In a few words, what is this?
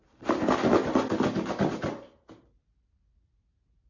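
borax box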